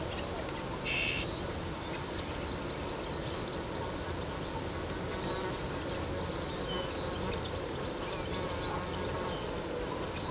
Soundscapes > Nature
la vilaine summer meadow pm3
Large Meadow in a sunny summer afternoon in a swarmy field, near the river "La vilaine". Insects as flies and orthoptera, birds are (according to Merlin): wood pigeon, turkish turtle, goldfinch, zitting cisticola, ...), a small shepp's bell and other discreet presence. Rich and lively ambiance.
afternoon, ambiance, ambience, biophonic, birds, britany, countryside, europe, field, field-recording, france, insects, meadow, nature, orthoptera, summer